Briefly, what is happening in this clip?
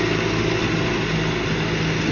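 Land train's engine running steadily as the train drives along.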